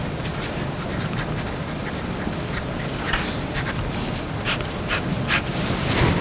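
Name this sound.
pen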